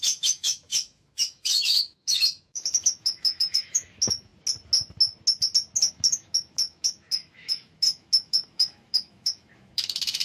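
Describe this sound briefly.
Lovebirds calling with shrill chirps and squawks.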